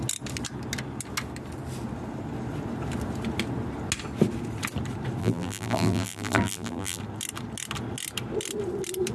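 Socket ratchet clicking in short, irregular runs as it loosens the 14 mm bolts of a car's lower engine mount, over a steady low hum.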